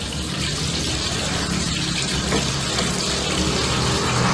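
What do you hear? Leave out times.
Water sloshing in a steel basin as leafy greens are swished and washed by hand, with knife clicks on a wooden cutting board. A steady low hum runs underneath.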